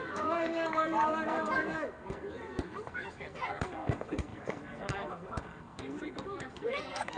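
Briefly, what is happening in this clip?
Players' voices calling out.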